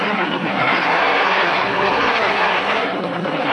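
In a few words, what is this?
gunfire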